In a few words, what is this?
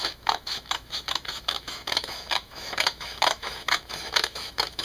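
scissors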